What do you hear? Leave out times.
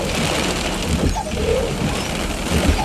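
Wind-driven rain beating on a car, heard from inside, with a low, gusting rumble of wind buffeting the car during a severe thunderstorm's gust front.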